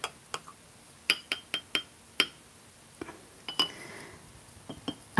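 Light clinks and taps of glass and a paintbrush against jars on a painting table, about a dozen faint separate ticks with a short ring, as a brush is picked up.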